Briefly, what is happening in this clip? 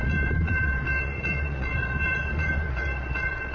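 Railroad crossing warning bell ringing in a steady, repeating ring while the crossing clears and the gate arms rise after the train has passed.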